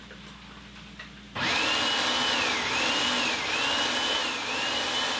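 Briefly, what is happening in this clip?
Hamilton Beach food processor blending a chipotle-and-cilantro salsa.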